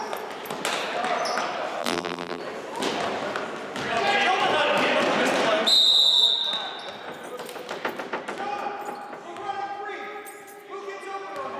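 Basketball game in a gym: the ball bouncing on a hardwood floor and sneakers squeaking, under spectators' shouting and cheering, loudest through the middle. A short referee's whistle blast sounds just past the middle.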